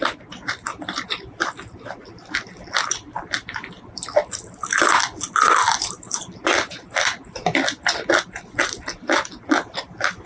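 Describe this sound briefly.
Close-miked chewing and biting of food.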